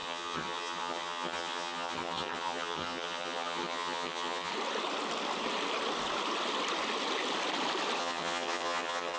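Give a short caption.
Shallow mountain stream running over stones: a steady rush of water that grows gradually louder, with a few scattered footstep crunches on loose stones.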